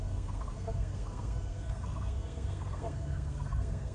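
Swamp ambience: a small animal's call in quick groups of about three notes, repeating every second or so over a low rumble.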